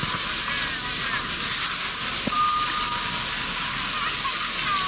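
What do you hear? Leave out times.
Distant crowd on a ski slope: faint voices and children's calls over a steady hiss.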